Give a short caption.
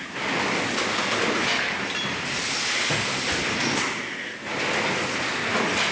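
Mineral water bottling line running.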